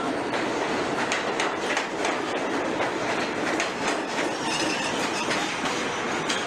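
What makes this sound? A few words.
subway train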